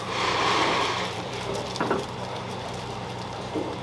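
Glutinous rice sizzling on a hot stone plate over a gas burner as it is pressed into a scorched-rice crust (nurungji), loudest for about the first second and a half. A single knock about two seconds in, over a steady low hum.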